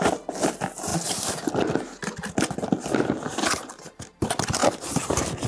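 Corrugated cardboard box being handled: flaps and sides scraping and rubbing in irregular strokes as a smaller box inside is worked out of it, with a brief lull a little past two-thirds through.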